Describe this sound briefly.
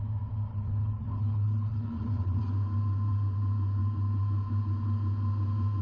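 Steady low drone of a scallop fishing vessel's engine and deck machinery.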